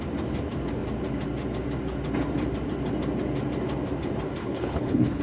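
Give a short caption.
Rebuilt Y1 railcar with Volvo bus engines and Allison transmission, heard from the driver's cab.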